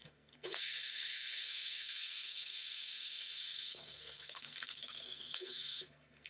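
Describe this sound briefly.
Clear plastic bags crinkling and rustling as they are handled and fitted onto a nozzle-type vacuum sealer.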